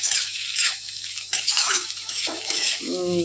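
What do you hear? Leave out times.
A spatula stirring and scraping potato strips frying in a metal kadai.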